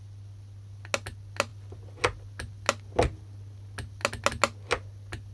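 Xiaomi Aqara no-neutral ('fire wire') smart wall switch's push panel pressed over and over: about a dozen sharp clicks, irregularly spaced and some in quick pairs, starting about half a second in. The switch is being tested to see whether it will turn the light on.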